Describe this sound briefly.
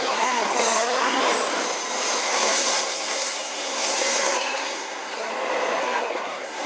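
N700-series Shinkansen train pulling out of the platform and gathering speed. Its traction motors give a whine that slowly rises in pitch over the steady rush and rumble of the passing cars, with some sharper clacks from the wheels now and then.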